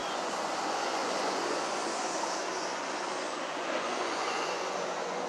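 Road traffic crossing a concrete bridge: a steady rush of tyre and engine noise that swells a little in the middle.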